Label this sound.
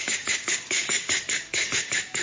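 finger on foil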